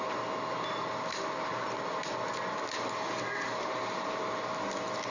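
Clear plastic film on a handheld remote crinkling as it is turned in the hands, with a few short crackles. Under it runs a steady hum with a faint held tone.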